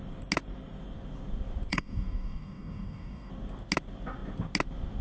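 Computer mouse button clicks: about five sharp single clicks at uneven intervals, over a faint steady electrical whine.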